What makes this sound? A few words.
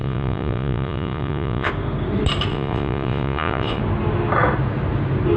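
spoon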